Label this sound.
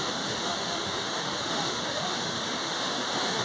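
waterfall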